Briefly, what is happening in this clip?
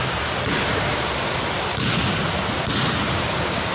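Basketball being dribbled on a hardwood gym floor.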